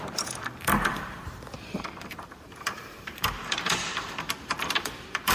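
Irregular clicks and knocks of a handheld phone being handled and jostled, with louder knocks about half a second in, about three and a half seconds in and near the end.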